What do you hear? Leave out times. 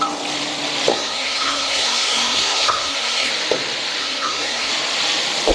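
Turmeric-marinated chicken pieces deep-frying in hot oil in a wok.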